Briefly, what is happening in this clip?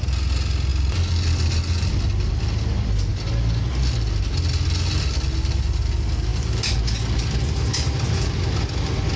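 Scania N230UD bus's five-cylinder diesel engine running under way, heard from inside the passenger saloon, its pitch falling and rising as the bus slows, pulls away and changes gear.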